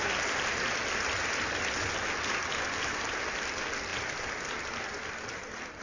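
A crowd applauding, a dense even clapping that fades out gradually toward the end.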